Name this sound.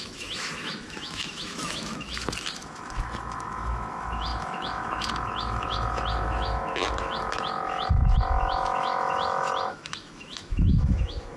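chirping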